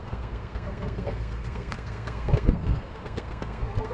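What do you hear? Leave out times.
Handling noise from laying a vinyl sticker onto a Sintra (PVC foam) board: a cloth rubbing the vinyl flat and the backing paper rustling, with a few sharp crinkles. A steady low hum runs underneath.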